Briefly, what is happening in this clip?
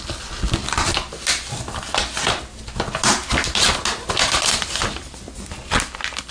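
Clear plastic wrapping film being pulled off a phone box and crinkled in the hands: a quick series of sharp crackles and rustles.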